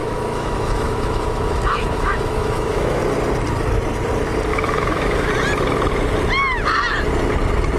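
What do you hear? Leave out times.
Steady rumble of a moving vehicle's engine and wind on the microphone.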